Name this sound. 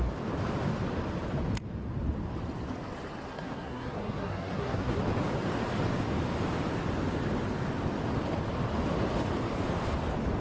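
surf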